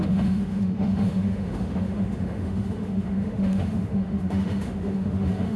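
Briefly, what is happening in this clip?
Toyama Chiho Railway 10030-series electric train running, heard from inside the cab: a steady low rumble of wheels and motors, a faint slowly rising whine, and scattered clicks over the rail joints.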